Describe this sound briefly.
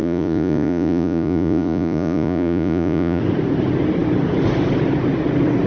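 Metro train running on the Moscow Metro's Nekrasovskaya line: a steady rumble that slowly grows louder.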